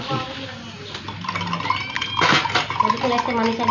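People talking in low voices, with one sharp clink of tableware about two and a half seconds in.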